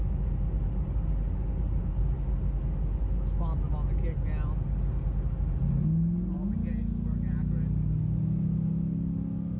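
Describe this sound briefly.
Inside the cabin of a 1967 Camaro restomod with an LS3 V8: a steady engine and road drone.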